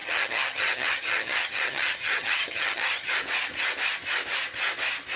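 100-grit sandpaper wrapped over a half-inch rubber contour sanding grip, rubbed quickly back and forth along the juice groove of a wooden butcher-block cutting board: an even rasping at about four to five strokes a second that stops near the end.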